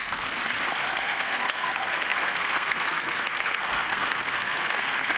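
An audience applauding, the clapping starting abruptly and holding steady.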